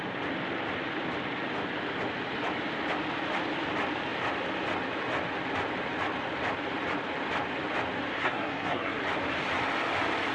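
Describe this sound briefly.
Kärcher automatic car wash brushes spinning over the car, bristles slapping and rattling against the body and glass with water spraying, heard from inside the car.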